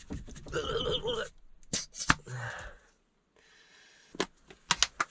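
Plastic squeeze bottle of partly frozen cooking oil squeezed out over a bowl, sputtering and wheezing twice as air forces through the nozzle with the thick oil. A sharp click at the start and a few more clicks near the end come from handling the bottle and its cap.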